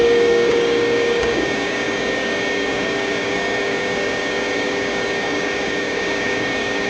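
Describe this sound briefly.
Creality CR-10S Pro 3D printer running quietly on its TMC stepper drivers: a steady hum of fans and motors.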